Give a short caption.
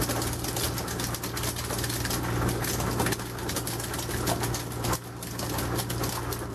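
Ice-O-Matic commercial ice machine running: a steady low hum with a constant crackling, clicking clatter over it.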